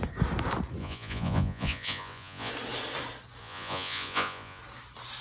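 Handling noise and knocks as a phone is moved and set in place, with one sharp click about two seconds in. Then comes faint rustling as curly hair is brushed.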